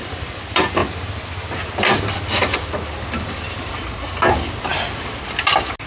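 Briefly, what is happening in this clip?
Irregular knocks and clatter of hard objects being handled and set down, some in quick runs, over a steady high-pitched insect drone.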